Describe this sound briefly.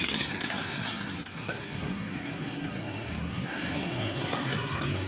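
Road traffic.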